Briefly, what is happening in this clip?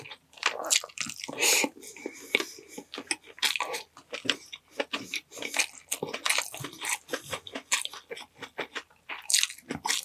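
Close-miked eating: a person biting and chewing a meal of honey-glazed chicken drumsticks, with dense, irregular mouth clicks throughout.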